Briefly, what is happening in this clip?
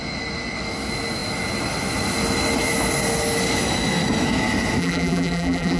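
SBB RABe 522 (Stadler FLIRT) electric multiple unit rolling past the platform as it arrives, wheels knocking over the rail joints under a steady high squeal.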